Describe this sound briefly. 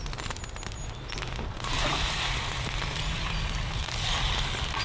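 Outdoor ambience with scattered crackles and sharp clicks and a few faint bird chirps.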